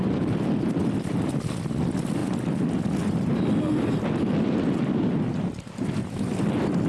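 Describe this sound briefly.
Steady wind buffeting the microphone over the rush of river water, with a few brief lulls.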